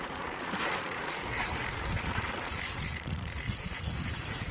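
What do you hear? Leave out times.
Fishing reel winding in a hooked fish, with runs of ratcheting clicks, over wind on the microphone and choppy water lapping at the kayak.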